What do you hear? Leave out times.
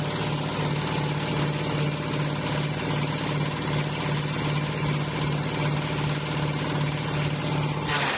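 Wood chipper driven by a single-cylinder diesel engine, running steadily at working speed with its cutting drum spinning.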